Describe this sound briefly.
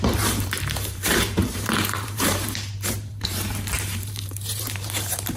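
Thick clay slime being squished, poked and stretched by hand: sticky crackling and popping in irregular clusters, with quieter pauses between handfuls.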